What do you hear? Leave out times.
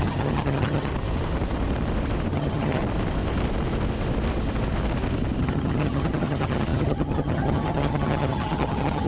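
Bell UH-1 Huey helicopter in flight, heard from inside its open-sided cabin: steady, loud turbine and rotor noise with wind.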